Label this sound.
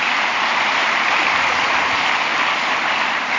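applause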